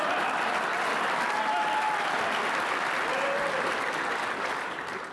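Audience applauding, a steady clatter of many hands that thins out and dies away about four and a half seconds in.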